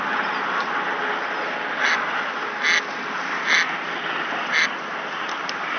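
A duck quacking: five short, separate quacks spread over the first five seconds, over a steady background hiss.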